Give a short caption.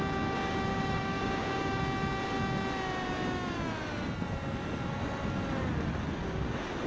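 Parkzone Icon A5 RC plane's brushless electric motor and propeller, heard from the onboard camera: a steady high whine over wind rush.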